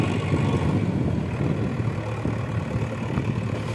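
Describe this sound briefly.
Diesel engine of a JCB 3DX backhoe loader running as the front bucket is worked.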